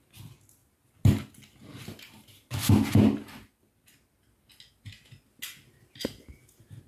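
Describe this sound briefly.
Snap-off utility knife cutting wallpaper around an electrical socket, guided along a plastic smoothing spatula: irregular scraping, paper rustling and small tearing sounds, with light knocks of the tools on the wall.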